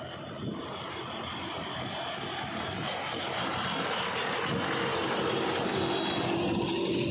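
Mahindra 265 DI tractor's three-cylinder diesel engine running as the tractor and its trailer approach and pass close by, growing steadily louder and then dropping off sharply as it goes past near the end.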